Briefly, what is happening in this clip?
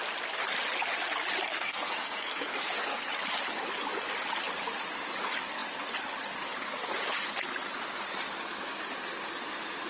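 Shallow creek water running over a gravel bed in a steady babble, with a few louder splashes now and then.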